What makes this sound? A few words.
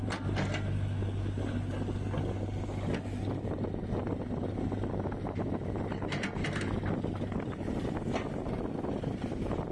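diesel engine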